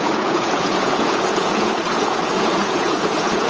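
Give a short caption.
Shallow rocky stream flowing and splashing over boulders in small cascades: a steady, unbroken water noise.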